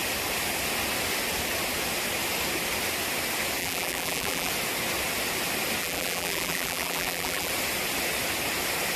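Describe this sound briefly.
Mountain stream rushing over mossy boulders in small cascades, a steady full rush of water.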